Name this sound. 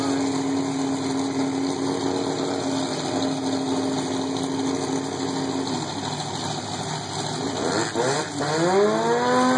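race car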